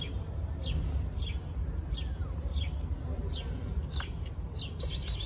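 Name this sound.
bird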